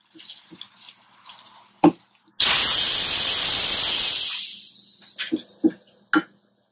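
Electric pressure cooker venting its steam: a loud hiss that starts suddenly about two and a half seconds in, holds for about two seconds, then fades away. A few light clicks come before and after it.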